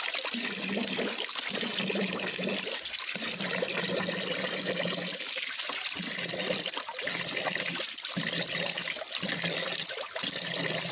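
Running water trickling and splashing as a man rinses his mouth and face with handfuls of water, the flow broken briefly every second or so as his hands catch it.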